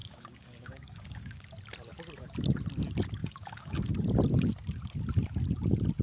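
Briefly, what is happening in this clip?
Shallow stream water trickling over rocks, with hands stirring the water and scattered small clicks of stones. Louder, irregular low rumbles on the microphone come and go throughout.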